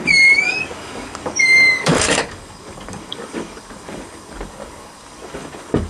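A house door opened with two short high squeaks from its hinges, then pushed shut with a thud about one and a half seconds in. A couple of light knocks follow near the end.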